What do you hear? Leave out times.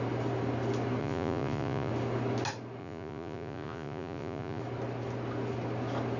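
A steady machine hum in the room, with a few faint clicks and scrapes of a screwdriver prying at the nails in a wooden cuckoo clock's roof and frame.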